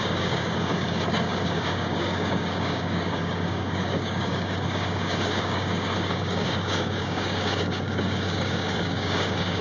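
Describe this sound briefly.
Torrential rain pounding on a car's roof and windshield, with steady tyre spray and a low engine drone heard inside the cabin; a continuous heavy wash of noise that does not let up.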